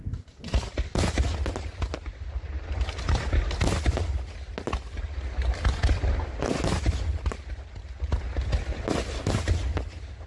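Daytime fireworks: an irregular, rapid series of sharp bangs from aerial shells bursting into coloured smoke, over a constant low rumble.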